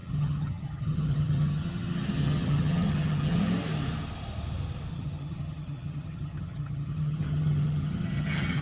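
Ford F-450 pickup's engine revving up twice against the brakes as it is brake-torqued to push the rear end sideways, the pitch rising with each rev over a steady low idle.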